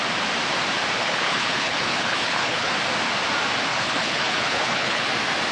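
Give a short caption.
Gibbon Falls, a waterfall on the Gibbon River, rushing in a steady roar of falling white water.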